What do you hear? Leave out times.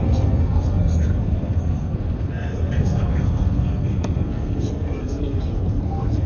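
Road and engine noise inside a moving car's cabin.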